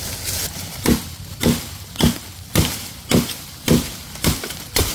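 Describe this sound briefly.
Repeated chopping with a blade.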